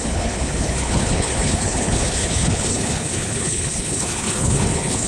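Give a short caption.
Empty oil tank wagons of a freight train rolling past, their wheels beating a steady clickety-clack over the rail joints.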